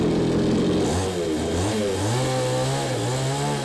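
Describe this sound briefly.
Two-stroke chainsaw running steadily.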